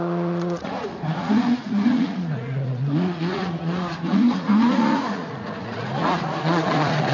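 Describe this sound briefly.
Rally cars passing one after another on a stage, their engines revving hard and falling away repeatedly as they change gear and brake for corners.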